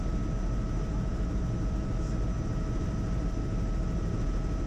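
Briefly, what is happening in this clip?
Helicopter in flight: a loud, steady rotor and engine rumble with a constant whine over it.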